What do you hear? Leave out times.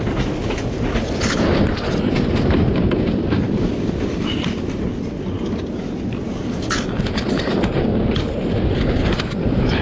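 Scattered clicks and knocks of a screwdriver and hands working the plastic grille trim and headlight clips on a VW Golf Plus front end, over a steady low rumble.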